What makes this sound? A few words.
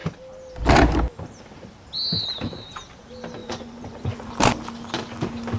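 ambient sounds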